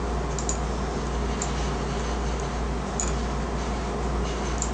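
A few light computer-mouse clicks, some in quick pairs, over a steady low electrical hum.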